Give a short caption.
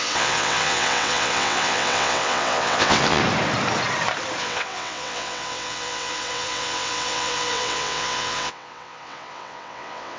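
Moving crash barrier slamming into the side of a Mazda CX-7 in a side-impact crash test.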